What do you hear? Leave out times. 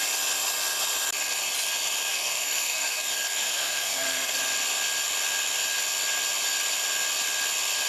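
Compressed-air paint spray gun hissing steadily as paint is sprayed, with a steady machine whine underneath.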